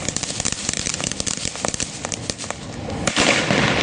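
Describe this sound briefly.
A 10-shot consumer firework cake firing.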